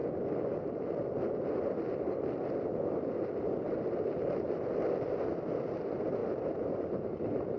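Electroputere LDE2100 (060-DA) diesel-electric locomotive's Sulzer six-cylinder engine running steadily under load while hauling a container train, a constant rumble that neither rises nor falls.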